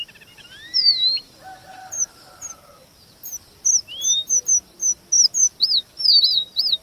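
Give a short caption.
Red avadavat (strawberry finch) singing: rapid phrases of thin, high chirps and short slurred whistles, some falling and some rising.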